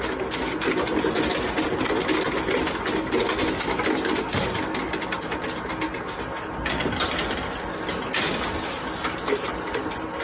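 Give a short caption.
Sugar gliders scrambling about a wire cage: faint, continual patter and scratching of small claws, with light clicks and taps against the bars and fittings.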